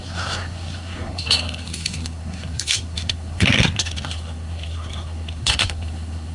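A few short clicks and clinks of handling noise as the pried-open plastic power bank shell and its cell are turned over in the hands among small tools, the loudest a little over three seconds in. A low steady hum runs underneath.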